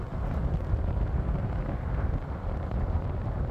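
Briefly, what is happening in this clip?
Wind buffeting the microphone and road noise from a moving vehicle, a steady rumble throughout.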